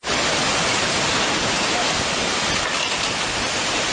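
Tsunami backwash: a loud, steady rush of seawater surging out through a flooded town, carrying debris. It starts abruptly after a split-second gap.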